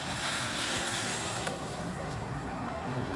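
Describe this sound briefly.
Steady outdoor traffic and street noise.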